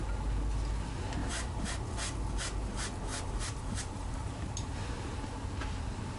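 Paintbrush stroking wet paint onto watercolour paper: a run of about nine short, quick strokes over a couple of seconds, then a single light click about four and a half seconds in.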